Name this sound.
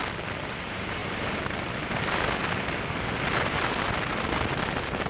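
aircraft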